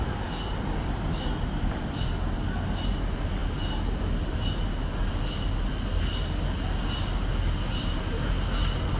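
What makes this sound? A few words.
cicada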